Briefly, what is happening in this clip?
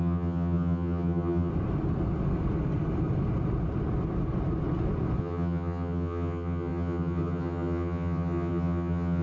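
Boeing 747-400 jet engines and airframe running steadily, heard inside the cabin by the wing, as the airliner rolls along the ground after landing. An even rumble and hiss with a faint steady hum, with no change in power.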